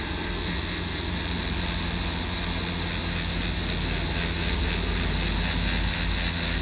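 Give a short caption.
Tattoo machine with a cartridge needle buzzing steadily as it packs colour into skin.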